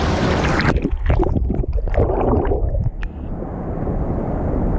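Rushing whitewater of a waterfall cascade close to a waterproof action camera's microphone. About a second in, the sound turns suddenly muffled, with gurgling and bubbling as the camera meets the water's surface, then settles into a dull, low rush.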